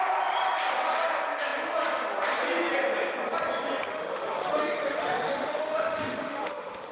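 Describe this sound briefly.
Indistinct shouts and calls of futsal players echoing in an indoor sports hall, with the thuds of the ball being kicked and striking the hard court.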